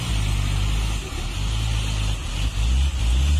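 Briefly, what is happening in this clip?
Heavy diesel engines, those of a bogged-down loaded Fuso 6x2 dump truck and the excavator towing it out, running and revving in repeated surges that rise and fall in pitch.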